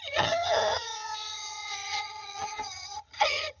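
A girl's voice wailing in anguish: one long cry that falls in pitch at first and is then held steady for about two seconds, followed by a short sob near the end.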